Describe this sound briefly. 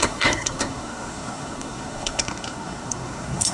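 Light metallic clinks and rattles from handling a fishing magnet's eyelet, rope, and a crane scale's hook and chain.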